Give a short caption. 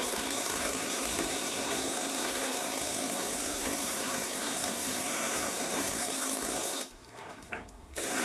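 Pneumatic air chisel hammering rapidly on the rusted sheet steel at the rear of a 1972 VW Super Beetle's engine compartment, chipping out the deck-lid seal lip and welded flange.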